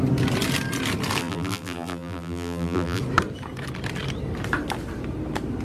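A plastic frozen-food bag crinkling as it is handled and pulled off a freezer shelf, with scattered clicks over a steady low hum.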